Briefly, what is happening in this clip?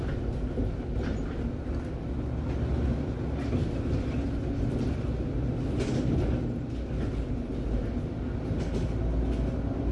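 City bus under way, heard from inside near the front: a steady low engine and road rumble whose pitch shifts as it accelerates and slows, with a few short clicks and rattles.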